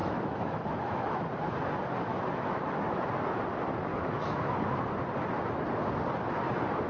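Steady rush of wind buffeting the microphone, mixed with the wash of waves and water.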